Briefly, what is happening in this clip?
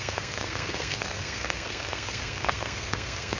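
Light rain pattering steadily: an even hiss with many small drop ticks scattered through it.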